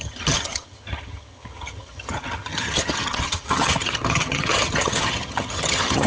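Leaves of lily of the valley and dry leaf litter rustling and crackling as they brush against and are pushed aside close to the microphone. Sparse at first, the rustling grows busier and louder about halfway through.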